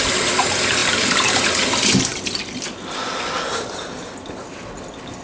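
Water running from a kitchen tap for about two seconds, then cutting off sharply, followed by a quieter flow of water that trails off.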